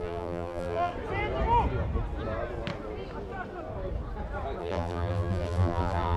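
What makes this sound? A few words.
football kick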